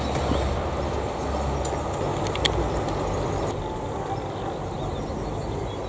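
Steady outdoor background noise with a low rumble, a brief high chirp about 2.4 seconds in, turning slightly quieter and duller about three and a half seconds in.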